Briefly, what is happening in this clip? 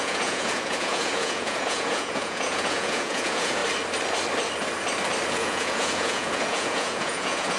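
Stainless-steel passenger cars of VIA Rail's The Canadian rolling past, wheels clattering over the track in a dense run of clicks.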